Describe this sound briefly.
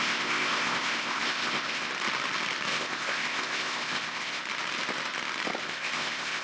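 Fireworks and firecrackers going off together in a dense, continuous crackle of pops and bangs, with aerial bursts overhead.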